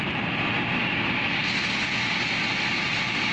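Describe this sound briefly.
Fiat 640 diesel tractor running steadily under load, powering a straw chopper through wheat stubble, the engine and chopper together giving a loud, steady machine noise.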